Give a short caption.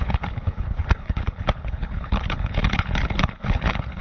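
An RC car driving over gravelly tarmac, heard from a camera mounted on the car: a loud, dense rattle of tyres, drivetrain and chassis.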